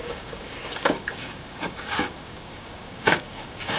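Power steering pump of a Chevrolet Corsica 3.1L being worked back into its engine mounting bracket by hand: scattered light knocks and scrapes, with two sharper clunks near the end.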